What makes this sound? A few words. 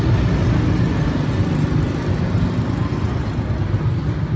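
vehicle engine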